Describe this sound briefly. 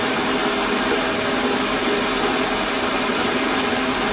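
Milling machine running steadily: an even motor and spindle hum with a few faint steady tones.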